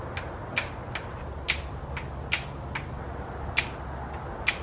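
Hand ratchet clicking as the nuts holding the rebuilt VANOS unit to the BMW S52's cylinder head are tightened: single sharp clicks about twice a second, over a faint low hum.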